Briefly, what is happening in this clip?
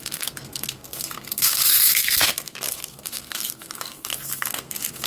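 Foil wrapper of a 2020 Select AFL Footy Stars card pack being crinkled and torn open by hand.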